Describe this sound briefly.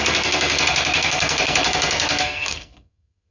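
Cordless 24-volt impact wrench driving the forcing screw of a wheel-bearing puller, pulling the front wheel bearing out of the steering knuckle.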